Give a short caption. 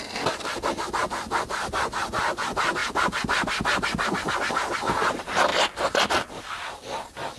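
Applicator wipe in a gloved hand rubbing ceramic trim coat onto a faded, textured black plastic door panel of a John Deere XUV 865R Gator in quick, even back-and-forth strokes.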